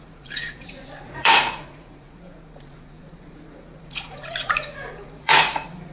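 Milk poured from a drinking glass into a stainless steel pan holding eggs and a wire whisk, with a few sharp knocks of glassware being handled, the loudest about one and a half seconds in and again near the end.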